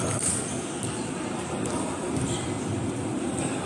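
Large indoor sports hall's room sound: a steady low rumble with faint distant voices of players and an occasional knock.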